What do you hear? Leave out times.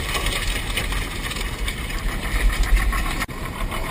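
Crawfish trap being hauled out of shallow marsh water over an aluminum skiff's side: water splashing and running off the mesh.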